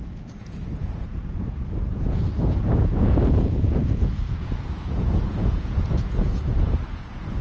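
Wind buffeting the microphone: a gusty low rumble that swells louder in the middle.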